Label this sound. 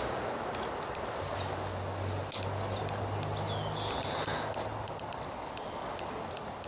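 toy motor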